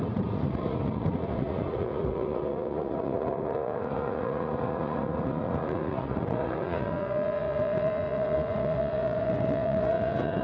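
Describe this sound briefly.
Yamaha 20 hp outboard motor running flat out on a racing boat at about 40 knots, a steady high engine note over rushing wind and water.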